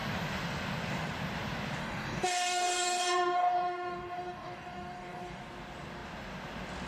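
2TE25KM diesel locomotive sounding its horn once on approach: a single steady blast of about a second and a half, starting about two seconds in and dying away over the next two seconds, over a steady low rumble.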